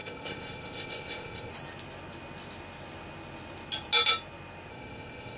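Steel spoon scraping under a cooked vellappam in a black wok-style cheenachatti, with light rubbing and rattling, then a loud double clink of the spoon against the pan about four seconds in as the appam is lifted out.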